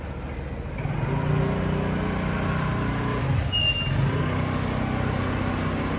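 Two-wheeler engines running: a scooter pulling away while a motorcycle rides up, the engine hum growing louder about one and a half seconds in.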